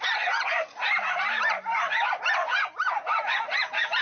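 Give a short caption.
A pack of dogs shut inside a camper trailer, barking all at once.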